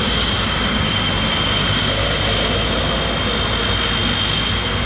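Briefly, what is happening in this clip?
Case IH tractor's diesel engine running steadily as it tows a forage trailer along a farm track and into the field.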